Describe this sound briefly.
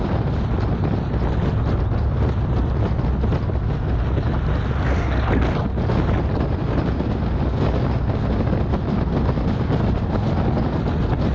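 Steady wind buffeting the microphone of a bonnet-mounted action camera on a moving car, over a low rumble of road and vehicle noise.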